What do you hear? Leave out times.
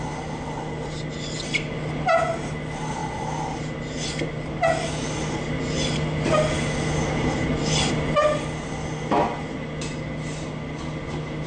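A Record No. 311 cast-iron shoulder plane taking shavings along a rabbet in wood.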